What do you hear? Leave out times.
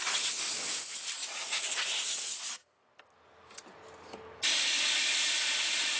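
Compressed-air blow gun from an air compressor hissing as it blasts into the burner tube and orifice of an RV propane fridge to clear out soot and bugs.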